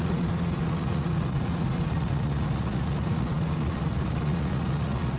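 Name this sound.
tractor engine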